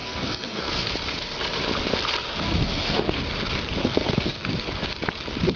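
Bicycle rolling over a rough country lane: steady tyre noise with many small irregular clicks and rattles.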